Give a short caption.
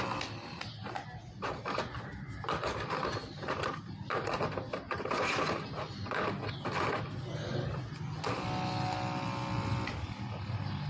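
Handheld blackhead suction device (DermaSuction pore vacuum) switched on.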